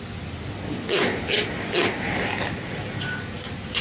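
Audio-Technica ATH-M40x headphones handled in the hands: five sharp plastic clicks and knocks, three in the first half and two close together near the end.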